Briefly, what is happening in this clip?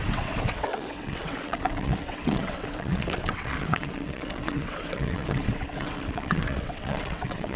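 Mountain bike rolling fast over a dry dirt forest trail: tyre rumble and the rattle and knock of the bike over bumps, with wind buffeting the camera's microphone.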